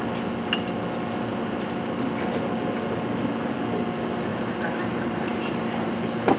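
Steady electrical hum with hiss, with a faint click about half a second in and a sharper knock near the end.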